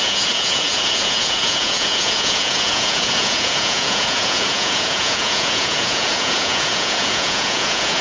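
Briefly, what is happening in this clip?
Small waterfall cascading over rocks into a pool, a steady rush of water, overlaid with cicadas buzzing in a high, fast-pulsing drone.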